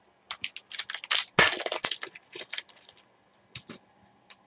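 Trading cards being handled by hand: a run of crackly rustling and clicking of card stock for a couple of seconds, with a loud knock about one and a half seconds in and a sharp click just after. A few light clicks follow near the end.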